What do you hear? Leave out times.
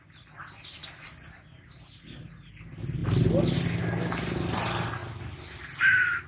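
Small birds chirping, short high calls scattered throughout.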